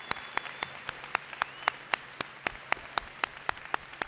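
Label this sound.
applause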